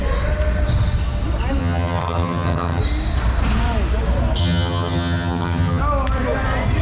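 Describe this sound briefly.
Basketball game on a hardwood gym court: the ball bouncing, many short high-pitched sneaker squeaks, and indistinct players' and spectators' voices echoing in the large hall, over a steady low rumble.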